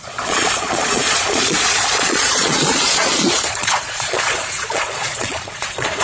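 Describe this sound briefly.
Someone wading through shallow muddy water.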